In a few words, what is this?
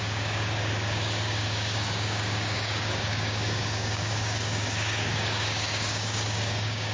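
car tyres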